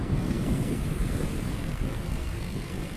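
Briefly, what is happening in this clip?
Wind and road rumble from a bicycle being ridden, picked up by the microphone, swelling and dipping in gusts.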